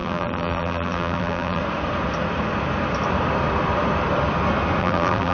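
Graziano SAG 210 centre lathe running with its carriage travelling along the bed under longitudinal power feed: a steady gear-driven hum with a faint whine and a few light ticks.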